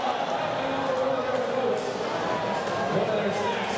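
Steady, loud din of a large crowd in an indoor arena, many voices talking and shouting at once, with a few faint sharp knocks.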